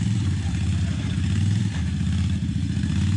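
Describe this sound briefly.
Can-Am ATV engine running steadily at low throttle as the quad works through a deep mud hole, its pitch shifting only slightly.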